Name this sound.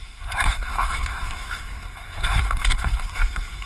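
skis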